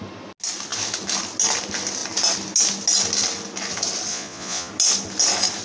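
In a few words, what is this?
ladle in pan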